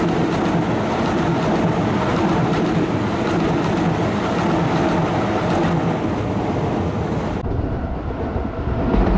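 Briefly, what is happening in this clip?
Keisei Oshiage Line trains running close by on a curve: loud, continuous wheel-on-rail and traction noise.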